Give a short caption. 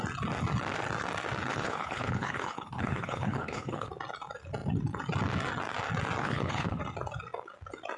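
Heavy rain falling, a steady hiss with irregular low rumbling surges on the microphone.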